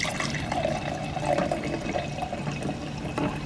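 Red wine being poured from a bottle into a stemmed wine glass, a steady stream of liquid splashing as the glass fills.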